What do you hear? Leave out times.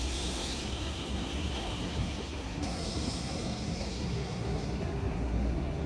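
A steady, low mechanical hum with a hiss over it that swells and fades, and no distinct knocks or clicks.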